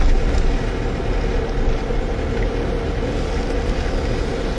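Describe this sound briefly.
A car driving, heard from inside the cabin: a steady engine and tyre rumble, with a few brief louder bumps along the way.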